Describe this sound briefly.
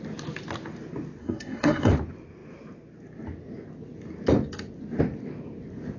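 Knocks and clicks of an SKS rifle being handled and set against a table.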